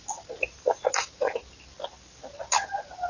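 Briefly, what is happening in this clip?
Close-miked eating sounds of someone chewing spiced boiled eggs and rice by hand: wet chewing, lip smacks and sharp mouth clicks, coming irregularly.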